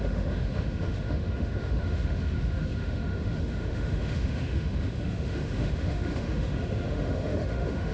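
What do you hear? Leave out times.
Freight train's tank cars and covered hoppers rolling past, their steel wheels rumbling and clacking steadily on the rails. A faint steady high tone runs underneath.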